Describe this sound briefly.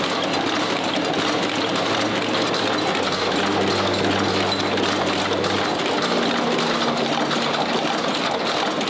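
Automatic screw-making machine running at speed: a fast, steady metallic clatter as it works rivet-screw blanks.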